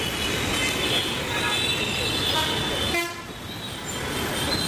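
Dense city road traffic, engines and tyres in a constant din with many vehicle horns honking. The noise eases a little about three seconds in as a short horn sounds.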